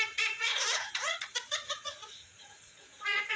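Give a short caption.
Indian ringneck parrot chattering in three spells of quick, high-pitched, giggle-like calls.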